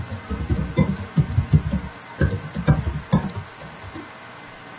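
Typing on a computer keyboard: a quick run of faint key clicks that stops after about three and a half seconds.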